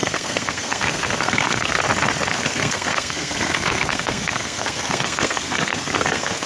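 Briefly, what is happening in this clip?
Motorcycle riding along a rough, patched road: the bike runs steadily, with frequent short rattles and knocks from the bumps.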